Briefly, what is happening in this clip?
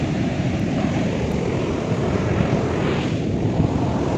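Heavy wind buffeting the microphone over the rush of surf breaking on a sandy beach, a dense rumbling noise with no clear pitch.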